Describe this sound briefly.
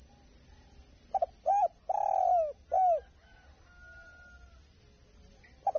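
Spotted dove cooing, about eight phrases of two to four coos each.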